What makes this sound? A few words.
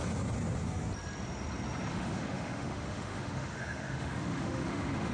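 roller coaster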